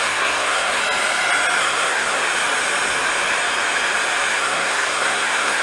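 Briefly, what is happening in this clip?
Handheld hot-air dryer running steadily to dry acrylic paint: an even rush of air with a steady fan whine.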